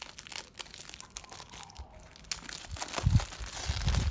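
Clear cellophane wrap being peeled and torn off a makeup palette box, crinkling and crackling continuously, with some low thumps in the second half.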